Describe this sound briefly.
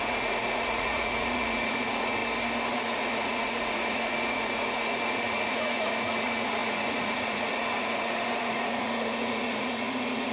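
Electric air pump running steadily as it inflates an air mattress.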